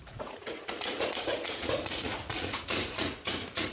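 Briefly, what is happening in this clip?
Paintball markers firing.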